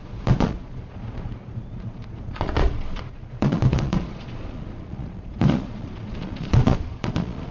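Aerial firework shells bursting one after another: sharp booms every second or so at irregular intervals, some in quick pairs, each trailing off in a short rumble.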